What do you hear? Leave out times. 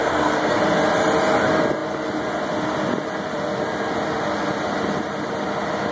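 Marine travel lift's engine running steadily, a droning hum with a few held tones.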